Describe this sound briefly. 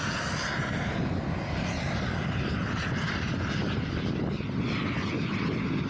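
Small turbine engines of radio-controlled model jets flying past: a loud, continuous jet rush and whine whose tone sweeps up and down as each plane passes.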